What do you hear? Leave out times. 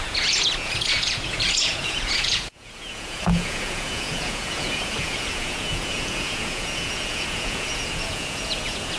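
Wild birds chirping and calling in the African bush, many short high calls overlapping.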